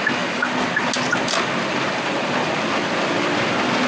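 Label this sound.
vehicle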